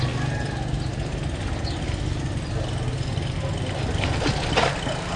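Mountain bike riding over a rough dirt road: a steady low rumble of wind and tyre noise, with a cluster of knocks and rattles over bumps about four and a half seconds in.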